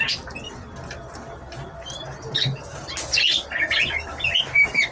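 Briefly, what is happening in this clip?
Caged canaries chirping, with short calls scattered irregularly throughout.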